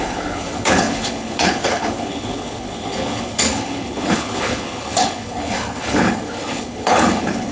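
Metal spoon clinking and scraping against a steel cooking pot as the dry soybean bhaji is stirred: a scattered run of sharp clinks and knocks, the loudest about seven seconds in.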